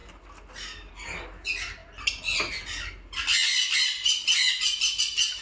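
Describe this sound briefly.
Sun conures screeching, with loud, harsh calls repeated in quick runs.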